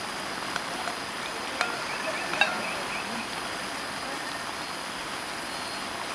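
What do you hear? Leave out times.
Beef and bitter melon sizzling and simmering in a cast iron pan over a camp burner.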